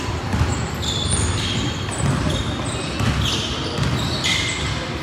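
Basketball game play on a gym floor: a ball bouncing in irregular thumps and sneakers squeaking in short high chirps, over indistinct voices.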